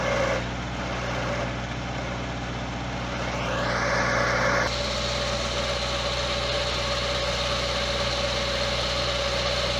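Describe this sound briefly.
Tractor engine running steadily as it drives a hydraulic grab crane.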